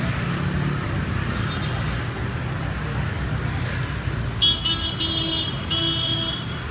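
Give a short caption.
Steady street traffic noise.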